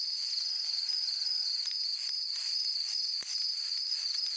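Insects chirping in a dense, steady, high-pitched chorus, with a faint tap or two near the middle and end.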